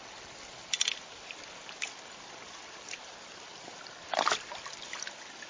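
Shallow stream water trickling steadily, with a few light clicks and splashes as hands work the opened mussel shells and pearls, the loudest about four seconds in.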